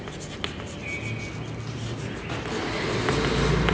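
Chalk writing on a blackboard: soft scratching strokes and light taps as words are written. A low steady rumble grows louder in the background near the end.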